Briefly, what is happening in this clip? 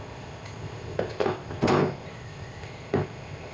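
A handful of short knocks and clunks from 3D printer parts being handled and set down on a wooden workbench.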